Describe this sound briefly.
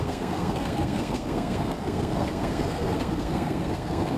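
Passenger train coaches rolling steadily past over a grade crossing, their wheels clacking on the rail joints.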